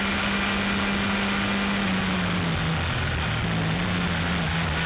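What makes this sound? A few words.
race car engine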